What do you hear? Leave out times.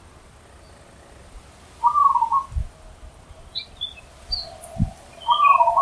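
Zebra dove cooing.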